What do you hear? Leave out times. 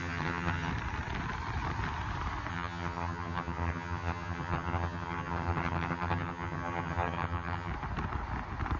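Steady rush of wind and tyre noise from a car driving at road speed, heard through the open side window, with other traffic running alongside.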